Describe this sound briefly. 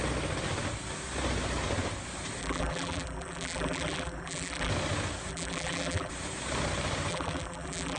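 Vermeer WC2500 tracked whole-tree chipper chipping a whole conifer tree, its engine running hard under load.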